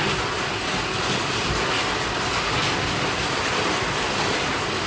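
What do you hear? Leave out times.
Steady rain outside, an even hiss with no let-up.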